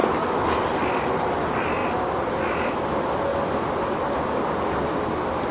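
A crow cawing a few times, about one and a half to two and a half seconds in, over the steady low hum of the city, with some thin high bird chirps.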